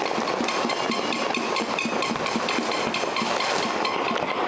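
Many fireworks and firecrackers going off at once: a dense, unbroken crackle of sharp pops, several a second, with no let-up.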